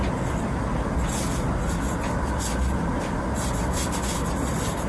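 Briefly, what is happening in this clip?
Graphite pencil scratching across paper in many short, faint strokes as a sketch is drawn.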